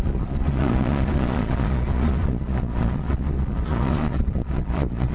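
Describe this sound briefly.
Airbus A321's CFM56 turbofan engines running at taxi power: a steady low rumble with a faint whine.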